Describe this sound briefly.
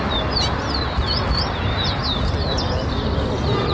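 Towa-towa (chestnut-bellied seed finch) singing: a run of quick, high whistled chirps and short sliding notes repeated throughout, over steady traffic noise.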